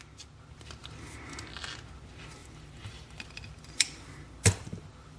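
Hand crimping pliers squeezed shut on an insulated butt splice connector, crimping two twisted wires into it. Two sharp clicks near the end, about half a second apart, the second louder.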